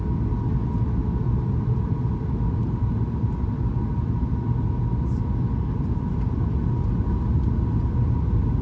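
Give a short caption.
Steady cabin noise inside a Boeing 737 MAX 8 airliner: a loud, even rumble of its CFM LEAP-1B engines and airflow, with a steady hum on top.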